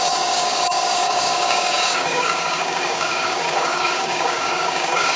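Bench belt sander running while the cut end of a wooden handle is pressed against the moving abrasive belt: a steady motor whine mixed with the scratchy rasp of wood being sanded. About two seconds in, the pitch of the whine shifts as the handle is repositioned, standing upright on the belt.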